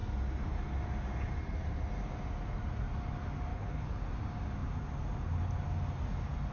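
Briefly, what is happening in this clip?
A car engine running, a steady low drone with no revving.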